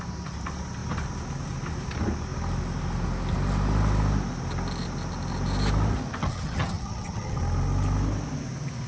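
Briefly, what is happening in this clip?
JCB backhoe loader's diesel engine running and repeatedly revving up and dropping back as it works, pushing earth. Scattered sharp knocks and clanks are heard over it.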